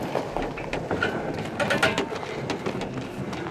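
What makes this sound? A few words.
rustling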